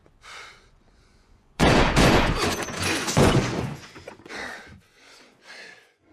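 Gunshots fired in a rapid burst, starting suddenly a little over one and a half seconds in and going on for about two seconds, with a second loud shot near the end of the burst.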